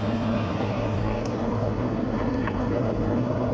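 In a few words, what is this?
e-cigarette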